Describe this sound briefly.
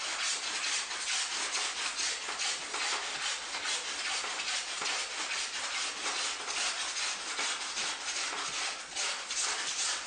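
A metal sculpture support rod being polished by hand, with rapid back-and-forth rubbing strokes that make a scratchy hiss.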